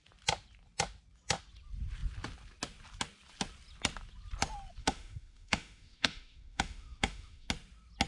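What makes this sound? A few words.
chopping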